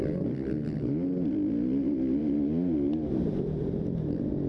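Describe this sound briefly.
Several motocross bikes racing, their engines revving up and down over one another with constantly rising and falling pitches.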